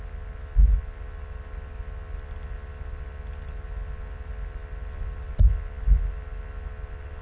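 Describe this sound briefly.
Steady electrical hum on the microphone, with a few sharp computer mouse and keyboard clicks, each with a dull thump.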